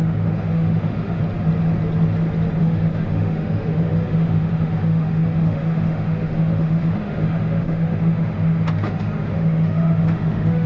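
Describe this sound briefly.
John Deere tractor's diesel engine running steadily while plowing snow, heard from inside the cab.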